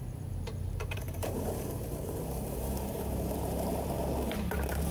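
Skateboard wheels rolling on rough asphalt, a low rumble that grows louder as the board comes closer. A few sharp clacks of the board come about four and a half seconds in.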